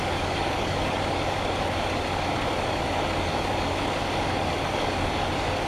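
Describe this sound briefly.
Fire-rescue truck's engine idling steadily: an even, low, continuous hum that does not change.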